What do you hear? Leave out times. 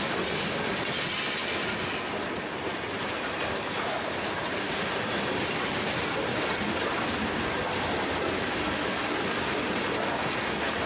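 Freight train of tank cars and covered hoppers rolling past, steel wheels clicking over the rail joints.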